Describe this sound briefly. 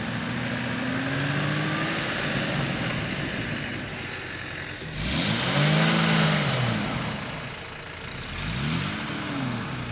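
Off-road SUV engines, Toyota Land Cruiser 100-series, revving hard while climbing sandy slopes, the pitch swelling up and dropping back several times.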